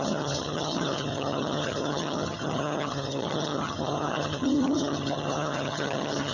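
GE Super Capacity top-loading washing machine in its wash agitation: the agitator churns the load back and forth through the soapy water, a rhythmic sloshing and swishing over the running motor and transmission.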